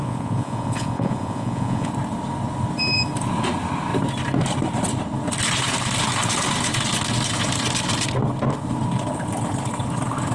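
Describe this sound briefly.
Bubble-tea making at a counter: a metal bar spoon clinking against plastic shakers, cups and shakers knocked down on the counter, and tea poured into a cup.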